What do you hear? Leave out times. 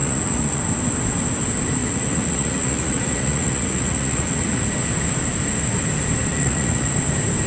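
Insects droning steadily on one high pitch.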